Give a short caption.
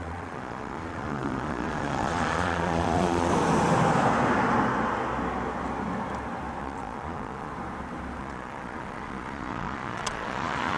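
Passing traffic.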